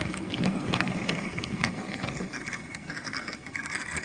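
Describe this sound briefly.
HO scale model train running on its track: a low rumble of wheels and motor with scattered small clicks.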